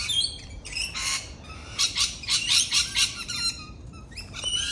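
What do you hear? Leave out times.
A flock of rainbow lorikeets giving harsh, screeching calls in short bursts, one after another.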